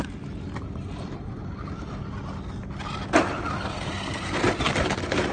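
Axial Deadbolt 1/10-scale electric RC crawler's motor and gears running with a steady low hum as it crawls over logs and rocks. There is a sharp scrape about three seconds in, and more scraping and knocking near the end.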